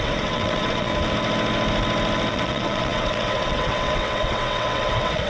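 Metal lathe running, its spinning chuck driving a facing cutter that mills a flat on a hardened steel differential cross pin. A steady machine noise with a thin whine that stops about five seconds in.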